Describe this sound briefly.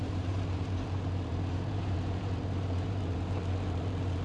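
Tractor and PTO-driven Bearcat flail chopper running steadily while chopping green grass and blowing it through the spout into a wagon: an even, unbroken engine-and-machine hum.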